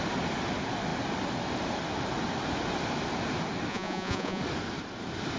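Ocean surf breaking and washing up a sandy beach: a steady rush of water that dips briefly near the end.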